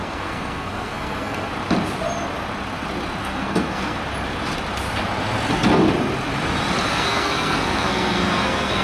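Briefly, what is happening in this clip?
McNeilus front-loader garbage truck lifting a steel dumpster over its cab and emptying it. The diesel engine revs up and down several times to drive the hydraulic arms, with loud bangs and clangs as the bin knocks and its contents drop into the hopper.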